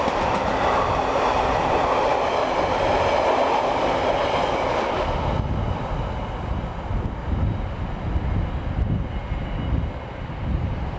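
A container freight train passing at speed, its wagons rattling along the rails until the last wagon clears about five and a half seconds in and the noise cuts off suddenly. After that, wind buffets the microphone with low gusts.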